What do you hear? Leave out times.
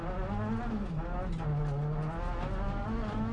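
A Honda Civic Type-R rally car's four-cylinder engine, heard from inside the cabin. It holds steady revs.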